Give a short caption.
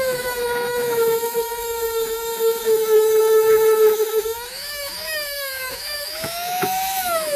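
Cordless rotary tool with a small wire brush bit scrubbing rust off a steel hammer head. The motor whines throughout, and its pitch repeatedly sags and recovers as the brush bears on the metal and is eased off.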